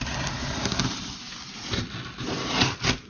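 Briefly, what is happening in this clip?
Folding knife cutting the packing tape along the top of a cardboard box, with scattered clicks and knocks as the box is handled.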